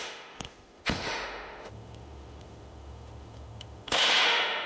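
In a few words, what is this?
gunshot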